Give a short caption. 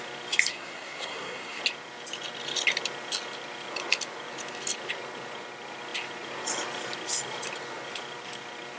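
Fingers wrapping braided fishing line around a fluorocarbon leader: faint, irregular small ticks and rustles of line and fingertips over a steady low hiss.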